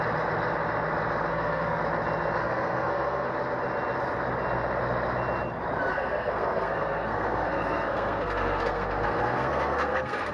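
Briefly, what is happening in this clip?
Moxy MT40 articulated dump truck's diesel engine running steadily, with its reversing alarm beeping over it in an even, repeated on-off pattern.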